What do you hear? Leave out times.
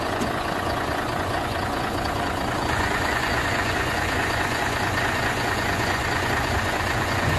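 Mercedes-Benz SK 2024 AK tipper truck's diesel engine idling steadily.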